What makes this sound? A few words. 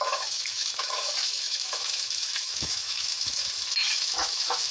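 frying onion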